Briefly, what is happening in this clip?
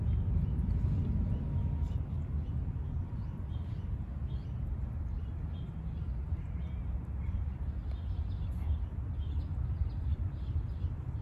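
Outdoor ambience.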